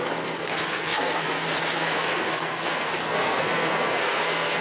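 Stone masonry and rubble crashing and crumbling as an excavator tears down a church wall. It is a dense, crackling rumble of falling debris that swells about three seconds in, over a steady low hum.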